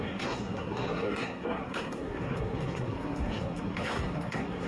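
Metal ladle stirring chicken curry in a metal pan, knocking and scraping against the pan in about five separate clinks.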